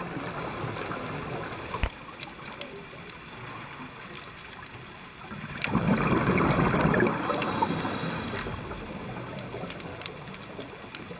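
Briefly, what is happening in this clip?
Scuba diver's regulator exhaust heard underwater.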